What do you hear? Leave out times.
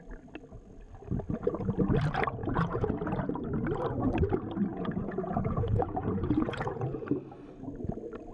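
Scuba diver's regulator underwater: long stretches of bubbly, gurgling exhaust, broken by a few quieter gaps.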